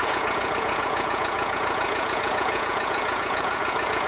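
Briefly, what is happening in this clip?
Vintage tractor engine idling steadily, an even run of firing pulses.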